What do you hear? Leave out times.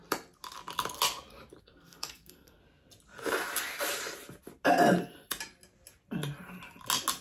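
Close-miked eating of Dungeness crab: scattered clicks and crunches with chewing.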